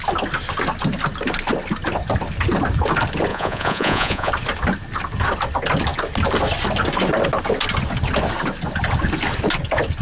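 Water slapping and lapping against the hull of a small boat, with wind on the microphone and a few sharp knocks.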